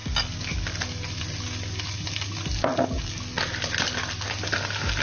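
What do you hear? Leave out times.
Chickpeas sizzling as they fry in oil in a non-stick pan, a steady hiss.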